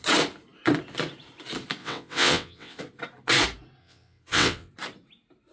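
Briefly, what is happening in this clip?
Hard plastic parts of a cat exercise wheel giving sharp clicks and snaps as they are pried loose, about seven snaps spaced unevenly.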